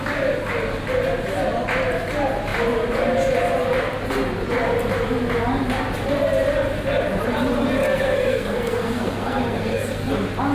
bahnhof / station alexanderplatz - saturday night ambience
bahnhof / station alexanderplatz, saturday night ambience, rude atmosphere, soccer fans shouting and singing
Berlin, Germany, 9 January 2010, 23:00